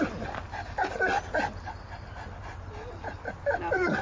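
A dog whining: a string of short cries that fall in pitch, the loudest near the end.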